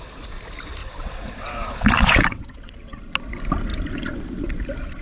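A loud splash about two seconds in as the camera is dunked into the sea, after which the sound turns muffled and underwater: a low rumble with scattered clicks. Faint voices are heard before the plunge.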